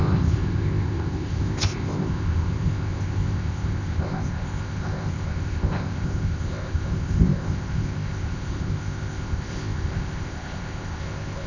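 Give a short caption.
Steady low drone of an idling truck engine, with faint voices in the background.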